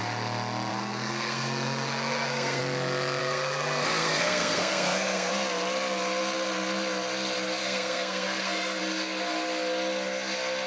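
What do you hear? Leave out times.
Pickup truck engine at full throttle pulling a weight-transfer sled.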